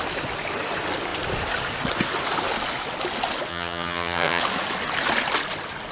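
Sea water swirling and lapping against the rocks at the water's edge: a steady watery wash with a few faint small knocks.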